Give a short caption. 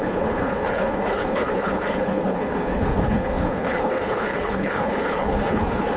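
Touch control panel of a Microhoo mini air cooler beeping as its buttons are pressed to step the setting.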